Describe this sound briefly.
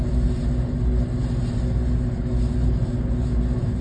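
Steady low rumble with a constant hum, like a running machine, unchanging throughout.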